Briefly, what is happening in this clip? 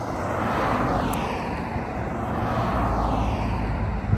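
Road traffic noise: cars passing one after another on a two-lane highway, each a whoosh of tyres and engine that swells and fades. About six go by.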